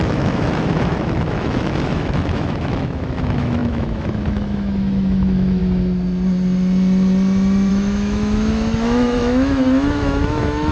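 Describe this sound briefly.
2005 Kawasaki ZX-10R's 998 cc inline-four engine running at part throttle.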